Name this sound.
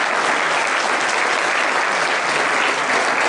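applause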